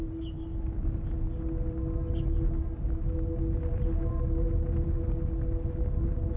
水防道路五段, Zhubei City - wind and Iron railings
On the bank, wind, Iron railings, sound of birds
Zoom H2n MS+XY